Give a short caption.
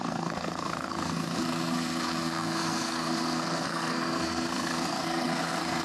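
Helicopter hovering low close by. Its rotor and engine run steadily, with a faint high whine over them.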